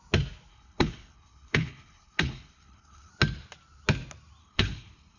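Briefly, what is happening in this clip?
A hand-held wooden block knocking down on a wooden transom board, driving it into steel brackets.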